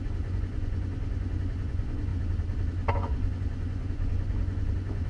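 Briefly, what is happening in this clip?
Off-road vehicle's engine idling steadily.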